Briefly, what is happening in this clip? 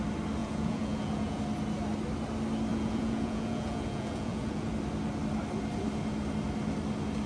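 Steady hum of a Siemens C651 MRT train standing at a platform with its doors open, holding one low tone with no change in pitch, under faint voices.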